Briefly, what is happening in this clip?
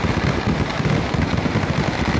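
Festival fireworks display.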